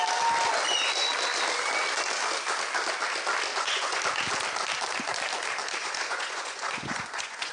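Audience applauding, a dense patter of many hands clapping that slowly dies away and fades out near the end.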